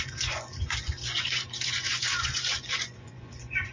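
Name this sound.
plastic packaging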